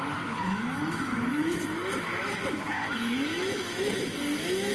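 Volvo 940 with a swapped-in Toyota 2JZ straight-six revving up and falling back again and again, about once a second, while drifting, with the rear tyres skidding and squealing under wheelspin.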